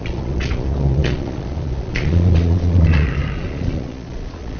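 Steady rain with low rolling thunder that swells about two to three seconds in, with scattered sharp ticks. A brief creak about three seconds in.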